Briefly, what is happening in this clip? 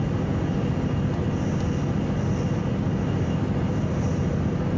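Inside a VLocity diesel multiple unit running at speed: a steady low drone of the diesel engines and wheels on rail.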